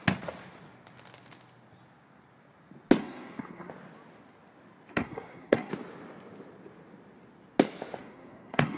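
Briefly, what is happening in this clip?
Aerial fireworks shells bursting in the sky, about two dozen sharp bangs at irregular intervals, each trailing off in an echo.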